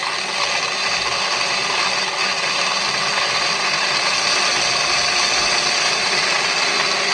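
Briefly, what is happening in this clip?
SPID RAU azimuth rotator's worm-drive motor and gearbox running under remote control, turning the mast clamp after being freed from seizure.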